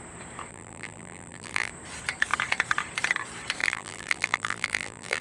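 Aerosol spray can of corrosion inhibitor sprayed in a quick run of short bursts, starting about one and a half seconds in.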